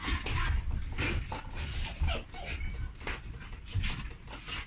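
Samoyed puppy giving a few brief, faint whimpers and yips among scattered light clicks and knocks.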